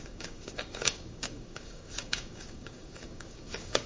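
Tarot cards being shuffled and handled: a run of irregular soft snaps and flicks, with a sharper snap about a second in and another near the end.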